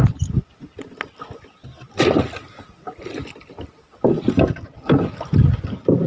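Water sounds and knocks around a small wooden boat at sea, coming in irregular bursts, with a sharp click a little over half a second in.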